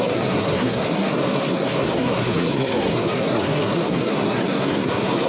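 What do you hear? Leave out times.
Shallow stream water running steadily over rocks, an even rushing noise with no breaks.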